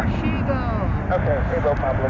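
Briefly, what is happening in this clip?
SAS Airbus A330 twin-engine jet on its takeoff roll and lift-off, engines at takeoff thrust.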